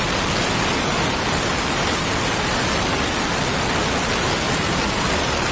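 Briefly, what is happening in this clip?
Loud, even hiss like TV static, steady and unchanging, with no engine note or voice heard through it.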